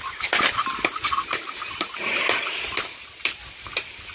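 Sharp knocks on jackfruit in the tree, about two a second and very regular.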